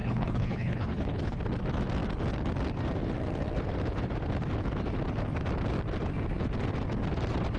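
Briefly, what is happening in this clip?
Wind buffeting the microphone over a motorcycle engine running steadily at highway speed.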